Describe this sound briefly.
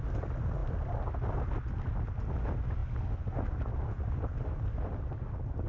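Heavy wind buffeting on the microphone of a moving electric moped, with a dense, irregular crackle of small knocks from the tyres running over loose gravel.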